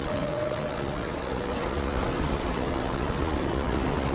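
R68 subway car's door chime, a high note followed by a lower one, as the doors close, over the steady rumble of the train. The low rumble then grows heavier as the train starts to move out.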